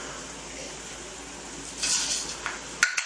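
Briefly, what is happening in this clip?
A few light clicks and clatters of small hard objects.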